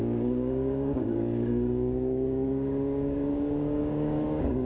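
BMW S1000RR inline-four engine running under light throttle while riding, its pitch climbing slowly as the bike gathers speed. There are brief breaks in the engine note about a second in and again near the end.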